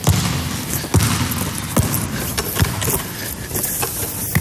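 Basketball dribbled on a sports-hall floor from a wheelchair: about six sharp bounces at an uneven pace, roughly one a second.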